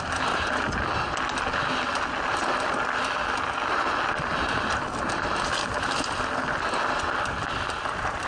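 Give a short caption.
Mountain bike riding fast down a dirt single-track trail: a steady rush of tyre noise over dirt and gravel, with frequent rattles and knocks as the bike hits bumps.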